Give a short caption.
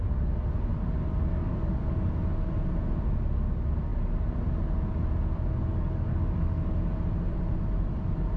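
Volvo B7TL double-decker bus under way, heard from the upper deck: a loud, steady drone over heavy road rumble.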